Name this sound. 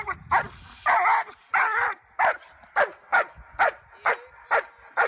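dog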